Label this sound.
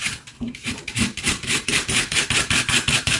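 vegetable peeler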